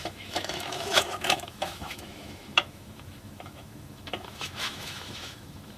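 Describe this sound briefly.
Metal hurricane lantern being handled: irregular clicks, knocks and rattles of its wire frame and glass globe.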